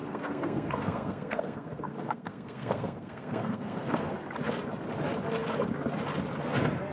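Horse grazing close up: grass ripped and chewed in an irregular run of crunching and tearing clicks.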